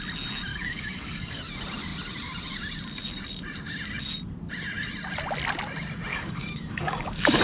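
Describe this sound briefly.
Steady high-pitched insect buzz.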